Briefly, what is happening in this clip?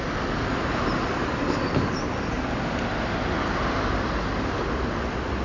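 Steady outdoor background noise: a low rumble with a hiss above it.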